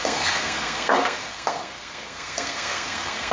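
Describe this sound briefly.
Chicken and vegetables sizzling as they stir-fry in a metal wok, with a steady hiss and irregular scrapes and knocks of a spatula against the pan as they are tossed.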